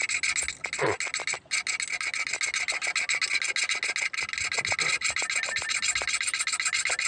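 Flat file rasping across the teeth of a steel jigsaw blade held in a bench vise, in quick repeated strokes: the dull blade is being sharpened.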